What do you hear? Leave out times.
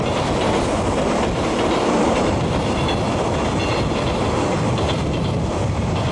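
A freight train's container flat wagons roll past over a girder bridge: a steady rumble and clatter of wheels on the rails.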